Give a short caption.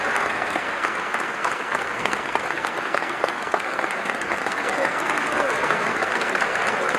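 Sustained applause from a large audience in a standing ovation.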